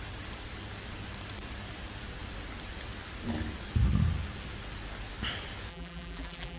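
Computer mouse buttons clicking in a quiet room: single clicks and quick runs of three or four. A soft low thump comes a little past halfway.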